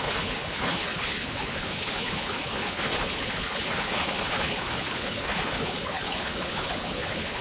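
Steady rush of water pouring down a large waterfall, an even roar with no breaks.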